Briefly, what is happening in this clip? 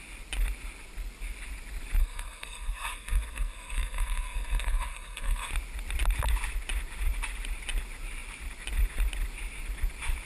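Mountain bike riding a dirt singletrack, heard from an action camera mounted on it: a continuous low rumble of tyres and wind on the microphone, with sharp knocks and rattles as the bike jolts over bumps.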